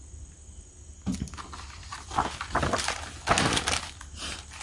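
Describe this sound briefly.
Paper pages of a large picture book rustling and crinkling as they are handled and turned.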